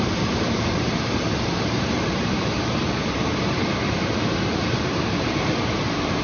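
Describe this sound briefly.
Istobal M'Start rollover car wash dryer blowers running, a loud, steady rush of air from the top dryer nozzle lowered over the car's bonnet during the drying pass.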